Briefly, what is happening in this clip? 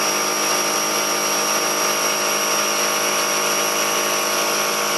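A small electric motor, like a power tool's, running with a steady high-pitched whine.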